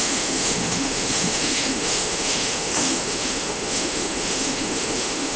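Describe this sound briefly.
Chopped onion sizzling in hot oil in a kadhai as it is stirred with a spatula.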